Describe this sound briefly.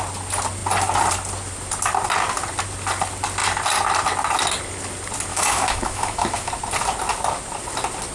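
Small wicker basket creaking and rustling, with toys knocking about inside it, as a kitten rummages through it: irregular light clicks and rattles in clusters, over a faint steady hum.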